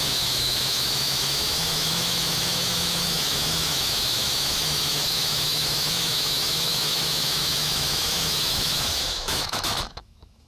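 UDI U818A-1 quadcopter's motors and propellers buzzing loudly right at its onboard camera's microphone, the pitch stepping up and down with the throttle. Near the end, with the drone just above the track, there are a few knocks and the motor noise cuts off.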